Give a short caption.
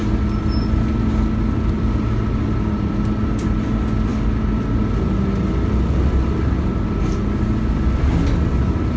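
A Scania OmniCity bus heard from inside the passenger saloon: the diesel engine runs under a steady hum of cabin and road noise.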